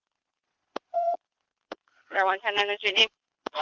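Police radio traffic: transmitter clicks, a short beep just after a second in, and about a second of radio voice in the second half.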